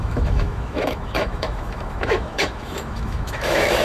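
Plastic cable ties and a sign being handled on a metal pole: a scattering of sharp separate clicks and a rustle near the end, over a low rumble.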